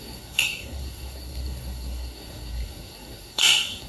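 Clear slime being kneaded by hand in a glass bowl, giving two sharp clicking pops: one just over half a second in and a louder one near the end.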